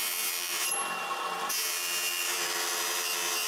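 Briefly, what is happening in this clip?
Bench-mounted electric motor spinning a grinding wheel, with a steel saw-blade knife pressed against it: a steady grinding rasp over the motor's hum.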